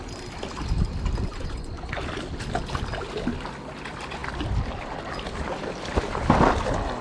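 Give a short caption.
Wind buffeting the microphone over water sounds from a small boat.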